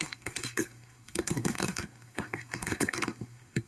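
Typing on a computer keyboard: a quick, irregular run of key clicks, with a short pause about a second in.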